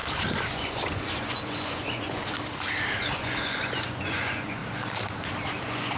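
Outdoor ambience: birds calling now and then over a steady background hiss, with a few sharp clicks from a handheld camera being handled.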